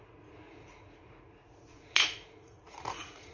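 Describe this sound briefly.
A sharp clack as a glass high-pressure sodium lamp is set down on a tiled floor.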